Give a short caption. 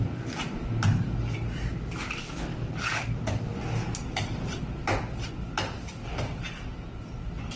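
Small steel trowel scraping and pressing mortar into the joint of precast concrete wall panels: a quick, irregular series of short scrapes and taps.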